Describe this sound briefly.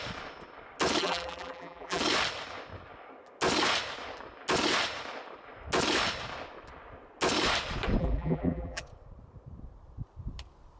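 Semi-automatic fire from a 7.62×51mm L1A1 (FN FAL-pattern) rifle.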